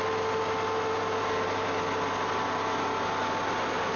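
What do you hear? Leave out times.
Steady, loud hum and whir of the equipment in the machine room of a series 461 electric locomotive: the main transformer's deep hum under the rushing of the cooling blowers, with a steady whining tone on top.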